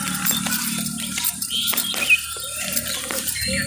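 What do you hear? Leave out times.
Rice seedlings being pulled by hand from dry nursery soil: soft rustling with small sharp snaps and clicks as roots tear from the earth.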